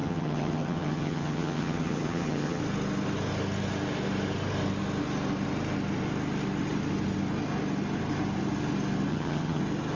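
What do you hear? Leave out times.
Craftsman T1200 riding lawn mower's engine running steadily as the tractor drives and mows grass.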